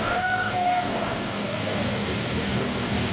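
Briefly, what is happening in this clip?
Automatic car wash jets spraying water onto a car: a loud, steady hiss over a constant machinery hum.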